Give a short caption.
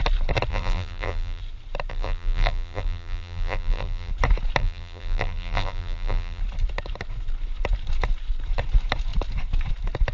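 Mountain bike rattling and clattering over bumps on a rough dirt trail: a dense, irregular run of sharp knocks and clicks over a constant low rumble.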